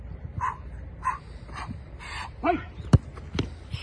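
A football kicked hard, a single sharp thud a little over three seconds in, followed about half a second later by a softer thud as the goalkeeper dives at the shot. Before the kick come four short calls, which the tagger took for a dog barking.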